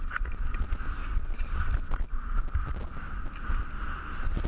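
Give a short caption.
Wind rushing and buffeting over the microphone of a skier moving fast downhill, with the steady hiss and scrape of skis running over chopped-up snow.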